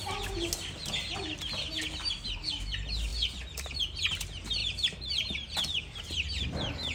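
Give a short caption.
Chicks peeping nonstop in fast, high, downward-sliding chirps, with a mother hen's low clucks now and then.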